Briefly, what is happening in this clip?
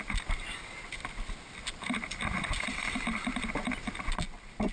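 Irregular knocks, clicks and scrapes of a climber's gloved hands, gear and body-worn camera against granite and a fixed iron chain, over steady rustling handling noise.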